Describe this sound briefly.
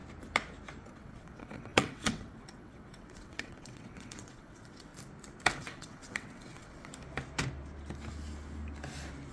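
A pry tool working around the plastic screen bezel of an HP ProBook 640 G2 laptop, making a dozen or so irregular sharp plastic clicks and snaps as the bezel is levered loose.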